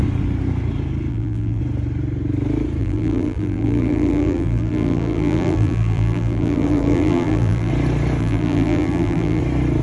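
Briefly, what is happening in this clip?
Quad bike (ATV) engine running under the rider on a dirt trail.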